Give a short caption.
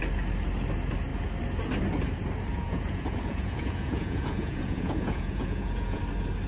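Transport for Wales diesel multiple units on the move.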